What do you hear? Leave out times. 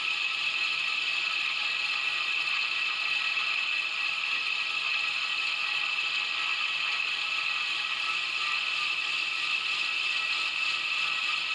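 2x72 belt grinder running a fine Scotch-Brite surface conditioning belt, with a knife blade's flat held against it: a steady, loud whir with a high, even ringing tone.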